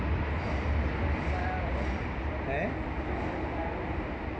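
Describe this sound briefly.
Passenger train running, heard from inside the carriage.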